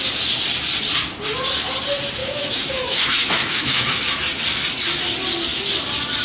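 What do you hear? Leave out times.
Sandpaper rubbing over a painted cabinet frame.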